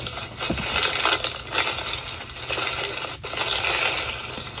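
A food wrapper being unwrapped by hand, with an irregular crinkling and rustling.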